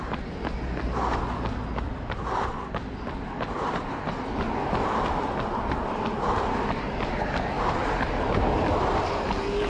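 A runner's footsteps, about three a second and plainest in the first few seconds, over a steady low rumble of wind and traffic noise on the camera's microphone.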